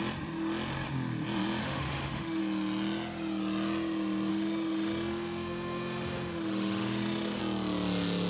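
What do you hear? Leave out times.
Classic muscle car doing a burnout: the engine is revved hard and held at high revs while the rear tyres spin.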